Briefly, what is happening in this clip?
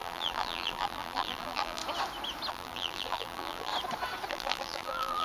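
A flock of hens clucking as they feed, a busy, unbroken stream of short overlapping calls.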